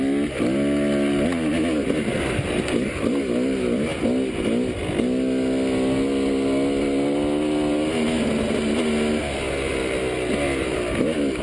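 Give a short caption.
Yamaha dirt bike engine under way on a trail, its pitch rising and falling over and over as the throttle opens and closes and the gears change.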